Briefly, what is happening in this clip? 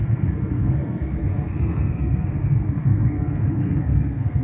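Steady low rumble inside a jet airliner's cabin in flight: engine and airflow noise heard from a window seat, with a few faint steady tones above it.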